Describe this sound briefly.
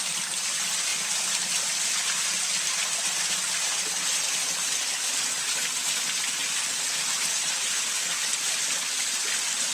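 Sewage water churning and rushing up into a basement toilet bowl, a steady hiss that doesn't let up: the sewer backing up through the toilet during heavy rain.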